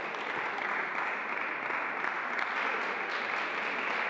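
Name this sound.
applause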